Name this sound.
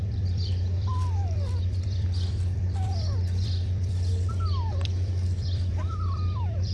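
kitten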